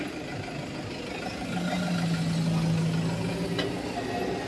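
Minibus engine running close by as the van moves past, a steady low hum amid street traffic.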